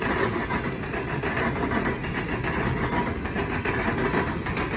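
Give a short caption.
Freight train cars (tank cars, gondolas and hoppers) rolling past, a continuous rumble with the wheels clattering repeatedly over the track switches.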